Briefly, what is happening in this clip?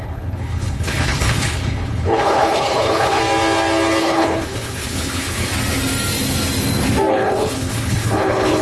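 CSX freight train's locomotive horn sounding the grade-crossing signal: two long blasts, a short one and a long one.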